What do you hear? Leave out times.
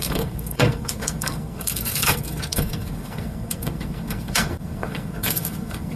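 Irregular clicks, taps and light scrapes of a screwdriver working the fasteners out of a car's under-engine skid plate.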